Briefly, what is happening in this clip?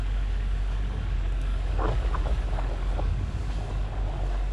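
Off-road vehicle engine.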